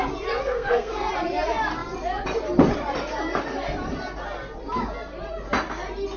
Leforest, France - Cantine de L'école Jean Rostand
C'est l'heure de la cantine à l'école Jean Rostand (le préfabriqué n'existait pas encore sur google maps).
Enregistrement par les élèves de CM2 de l'école Jean Rostand.
It's lunch time at Jean Rostand school. Recording by the pupils of CM2 of Jean Rostand.